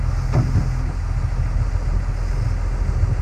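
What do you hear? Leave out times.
Diesel engine of a John Deere 544G wheel loader running steadily while it holds and sets down a suspended CAT 259D track loader on a chain.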